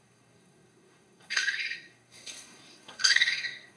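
African grey parrot giving two loud, harsh squawks about a second and a half apart, with a fainter call between them: its imitation of fighting budgies.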